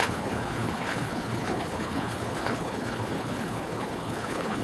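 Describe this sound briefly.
Footsteps crunching on a gravel driveway: a few scattered steps.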